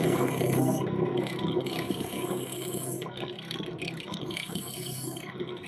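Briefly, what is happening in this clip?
Bench drill spinning a wire cup brush, its bristles scraping against a small metal plate held to it to strip rust and old finish.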